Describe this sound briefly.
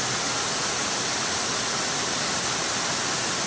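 A wide, low waterfall pouring over a rock ledge into a pool.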